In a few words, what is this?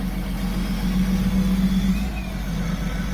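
wheel loader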